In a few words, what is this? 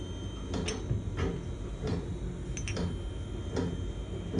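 gears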